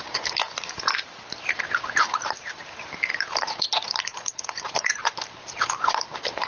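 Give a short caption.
Close-miked mouth sounds of biting into and chewing raw honeycomb: the wax comb gives a dense, irregular run of short clicks and crunches.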